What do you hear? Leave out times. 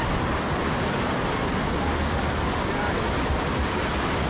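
Steady rushing beach ambience of sea surf, with a low rumble underneath and faint distant voices.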